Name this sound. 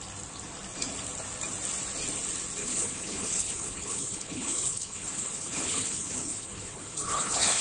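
frying food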